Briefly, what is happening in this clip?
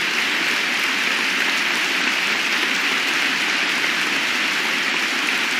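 A large audience in a hall applauding.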